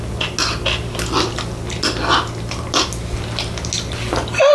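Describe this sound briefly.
Close-miked chewing and lip-smacking of a person eating, in many short wet clicks over a steady low hum.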